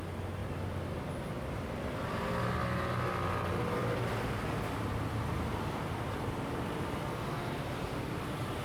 In the corner of the road, Traffic Sound
Zoom H2n MS+XY